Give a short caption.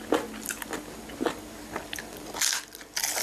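Close-miked chewing of boiled pig's ear, the cartilage giving many sharp, crisp crunches in irregular runs.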